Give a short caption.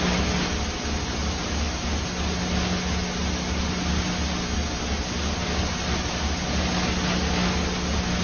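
Police helicopter noise, heard over the aircraft's camera or intercom audio: a steady rush of turbine and rotor noise with a fast low pulsing from the rotor blades.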